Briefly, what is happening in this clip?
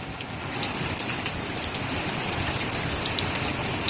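Steady rain falling on a waterlogged garden, a dense hiss of drops pattering into flooded furrows and wet soil.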